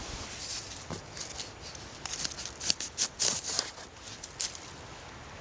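Leaves and stinging nettle stems rustling and crackling as a hand grips and pulls the plants from the leaf litter, with a quick run of sharp crackles about one and a half to three and a half seconds in.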